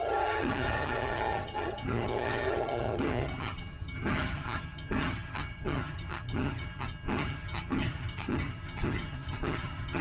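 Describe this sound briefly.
Steam locomotive sound: a chime whistle blown in a few long blasts.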